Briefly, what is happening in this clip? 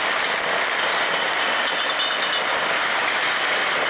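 Automatic beer-bottle washing machine running: a steady, dense mechanical clatter from its chain-driven conveyor and the glass bottles it carries, with faint ticks throughout.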